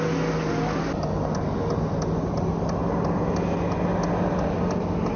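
Vehicle engine running steadily at low speed, a slow crawl. From about a second in, a faint regular ticking comes in, about two ticks a second.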